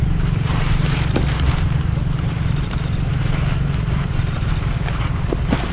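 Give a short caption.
Wind rumbling steadily on the microphone, with faint rustling and a few light clicks from squash vines being packed into a woven plastic sack.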